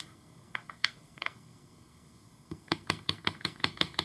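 Texturing hammer tapping a sterling silver wire hook clasp on a metal bench block. A few light clicks come first, then, shortly before the end, a quick even run of metallic taps at about six a second.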